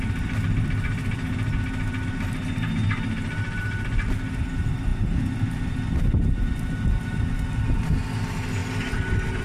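Tractor-drawn potato harvester running as it lifts potatoes: a steady machine rumble with a thin steady whine above it, and louder low surges about halfway through.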